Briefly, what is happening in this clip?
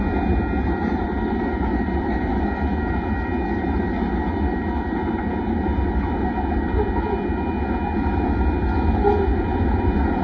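Union Pacific rock train's loaded hopper cars rolling past a grade crossing: a steady rumble of steel wheels on rail, broken by a few sharp clanks.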